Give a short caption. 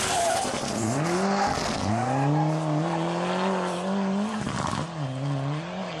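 Race car engine on a circuit, its pitch climbing under acceleration and dropping back again and again through gear changes and corners. Tyres squeal at times.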